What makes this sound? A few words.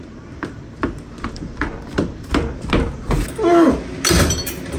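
footsteps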